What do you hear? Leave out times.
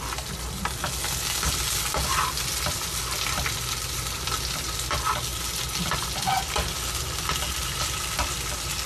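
Salted mackerel fillets sizzling in a frying pan.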